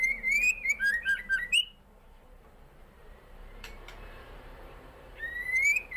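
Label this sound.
shama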